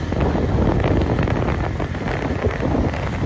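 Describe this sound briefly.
Wind rushing hard over the microphone of a moving Royal Enfield motorcycle at highway speed, mixed with the bike's engine running and the rumble of passing traffic.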